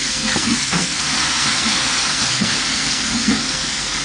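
Hot oil sizzling steadily in a cooking pot as fried onions and a green paste fry, stirred with a wooden spoon.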